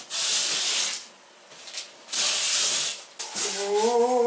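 Knife slitting the packing tape on a cardboard box and the tape ripping as the flaps come open: two tearing strokes, each about a second long. Near the end a man hums one steady note for about two seconds.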